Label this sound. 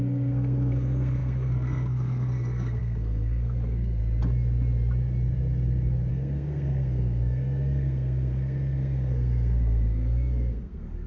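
wheel loader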